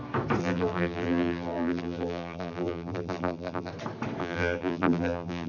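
Sharp clacks of a foosball ball being struck by the players' figures and knocking against the table, with rods clanking, over voices talking in the background.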